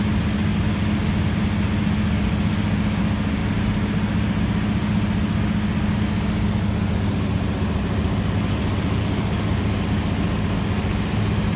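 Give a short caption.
Seaplane's piston engine and propeller droning steadily, heard from inside the cabin.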